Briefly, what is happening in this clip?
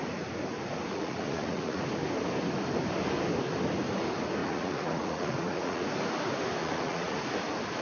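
Ocean surf breaking and washing up a sandy beach.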